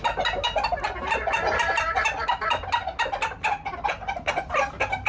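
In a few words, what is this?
rooster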